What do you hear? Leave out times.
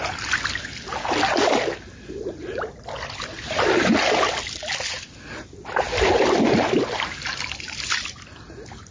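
Shallow water splashing and sloshing in a series of separate swishes as a long stick is pushed and dragged through it.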